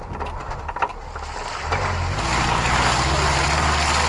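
Off-road vehicle's engine running as it drives a rough dirt track, picking up and getting louder about one and a half seconds in, with wind buffeting the body-mounted camera and a few scattered knocks early on.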